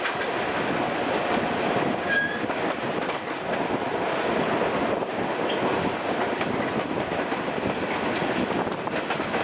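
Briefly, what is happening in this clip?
Chepe passenger train running, heard from a coach window: loud, steady wheel-on-rail noise.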